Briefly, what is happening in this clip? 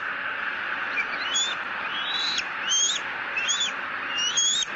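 Bald eagle eaglet's high begging calls at feeding time.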